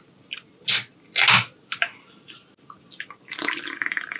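Drinking from an aluminium drink can close to the microphone: wet sips and swallows near the end. They follow two loud, short sounds about half a second in.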